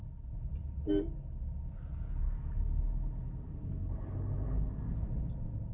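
Car on the move with a steady low rumble of engine and road noise, and a short horn toot about half a second in.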